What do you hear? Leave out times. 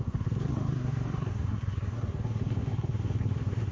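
Small motorbike engine running as the bike rides along a rough dirt track.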